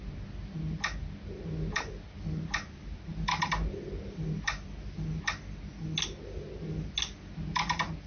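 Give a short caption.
Smartphone counter app playing its simulated plastic-counter click each time a dial steps, a couple of dozen sharp clicks at uneven spacing, sometimes in quick pairs. Many clicks come with a short low buzz from the phone's vibration motor.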